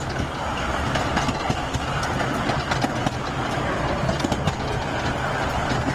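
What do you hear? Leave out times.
Wooden carriages of a 750 mm narrow-gauge train running along the track, heard from on board.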